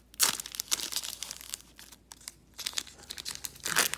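A Pokémon TCG booster pack's foil wrapper crinkling and tearing as it is ripped open by hand. The sound comes in irregular crackly bursts, loudest about half a second in and near the end.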